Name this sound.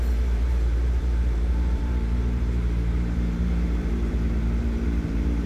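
diesel train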